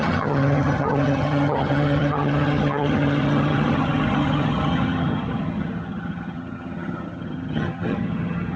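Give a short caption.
Polaris TX340 snowmobile's two-stroke engine running under way, its pitch rising and falling with the throttle.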